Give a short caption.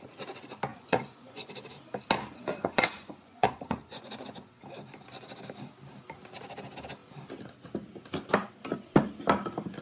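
Wood scraping and rubbing against wood, broken by irregular knocks and clatter as wooden boards are handled and shifted on a wooden workbench.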